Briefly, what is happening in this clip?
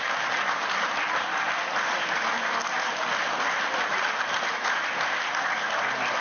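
Crowd applauding: many hands clapping in a dense, steady patter.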